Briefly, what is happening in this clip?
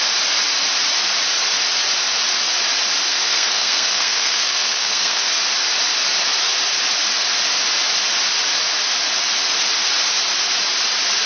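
Atlas Copco ZR 160 VSD two-stage oil-free screw air compressor running, heard as a steady, even hiss.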